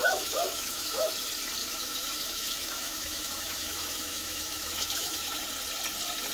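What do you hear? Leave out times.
Toilet tank refilling after a flush: water from the fill valve hisses steadily into the tank.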